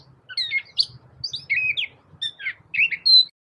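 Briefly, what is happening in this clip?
Gray catbird singing.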